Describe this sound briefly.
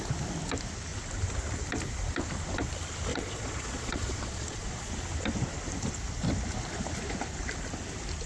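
Knife chopping on a wooden cutting board.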